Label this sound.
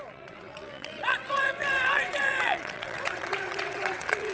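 crowd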